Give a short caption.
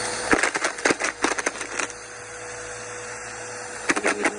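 Bissell PowerForce upright vacuum cleaner running steadily with a constant motor whine as it is pushed over grass and dirt.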